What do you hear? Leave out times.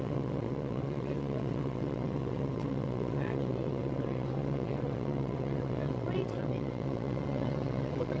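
Motorboat engine running steadily under way at cruising speed, a constant even hum.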